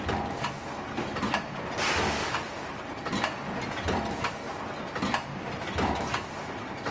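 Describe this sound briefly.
VFFS bag packing line running: a continuous busy clatter of knocks from its conveyors and pushing mechanisms.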